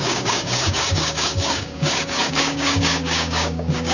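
40-grit sandpaper on a hand sanding block rubbed back and forth over a carbon fiber muffler, a steady scratchy stroke about four times a second, grinding the cured resin off the surface without cutting into the carbon.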